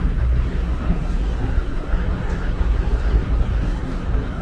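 Steady low rumble of outdoor background noise, without distinct events.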